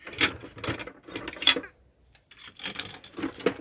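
Hard plastic toys clattering and knocking as they are picked up and moved about, in irregular bunches of clicks with a brief pause about halfway.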